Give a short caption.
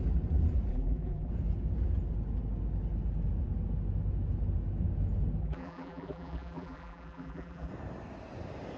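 Engine rumble and road noise heard from inside a moving Keihan city bus.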